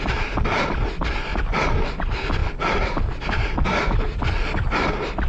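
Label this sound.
runner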